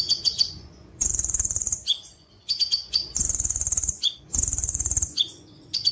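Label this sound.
sunbird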